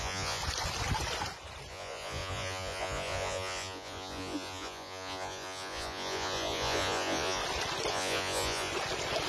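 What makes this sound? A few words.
stream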